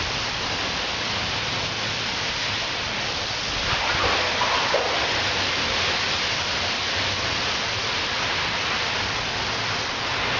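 Steady hiss of falling rain and running water.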